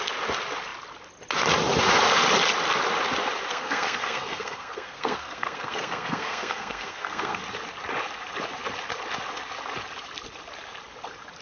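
River water splashing as people swim through it with strong strokes, with a loud surge of splashing about one and a half seconds in that slowly dies down.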